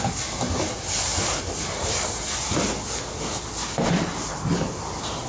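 Footsteps on a hard floor and rubbing from a hand-held phone, with one sharper knock about three and a half seconds in.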